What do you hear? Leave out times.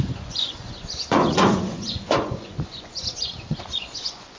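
Wind buffeting the microphone in uneven gusts, with scattered knocks and clanks of metal from the combine's cab.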